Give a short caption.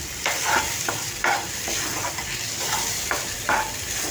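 A spoon stirring and scraping a thick masala paste as it fries in a steel pan: irregular clicks and scrapes of the spoon against the metal over a steady sizzle.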